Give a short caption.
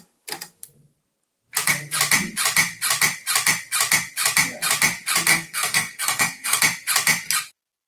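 Micro Four Thirds camera shutters, from a Panasonic G80 and G1, firing continuous bursts. First comes a rapid burst.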